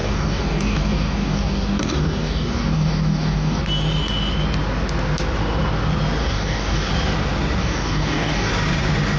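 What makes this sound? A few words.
phone cover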